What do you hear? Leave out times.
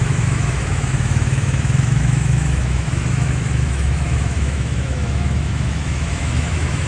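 Slow, congested road traffic: cars, motorcycles and a heavy box truck with engines running at low speed.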